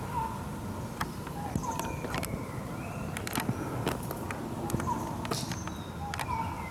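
Irregular sharp clicks and knocks, a dozen or so spaced unevenly, over a low background with faint short chirps.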